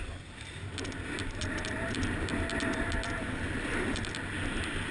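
Skis hissing and scraping over packed snow on a steady downhill run, with wind rumbling on the camera's microphone and a scattering of faint sharp ticks.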